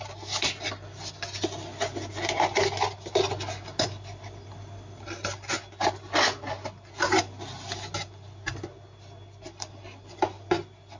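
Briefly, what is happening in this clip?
Cardboard phone box and plastic wrap being handled: scattered short rustles, scrapes and light knocks of paperboard and film, irregular and coming in clusters, over a faint steady low hum.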